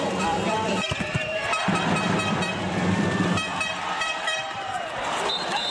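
Handball crowd noise in a sports hall with fans sounding horns in long, steady blasts, one held to about half a second in and another from about one and a half seconds in to nearly four. A short high whistle sounds near the end.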